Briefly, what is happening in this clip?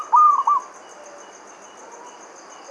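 Zebra dove (perkutut) cooing.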